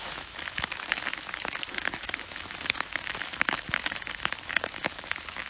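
Heavy rain, dense drops hitting a plastic rain cover close to the microphone, an irregular crackle over a steady hiss.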